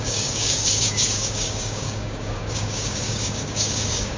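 Thin clear plastic bag crinkling and rustling in uneven bursts as hands rummage inside it to pull out chicken legs.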